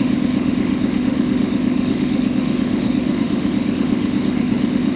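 A Gakunan Railway 7000-series electric railcar stands at the platform with its onboard equipment running, a steady low hum.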